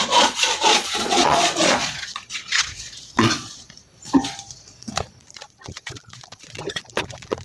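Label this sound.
hand saw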